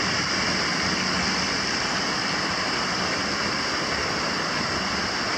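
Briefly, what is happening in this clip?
Steady rushing of water, as from rain or a mountain stream, holding an even level with no change.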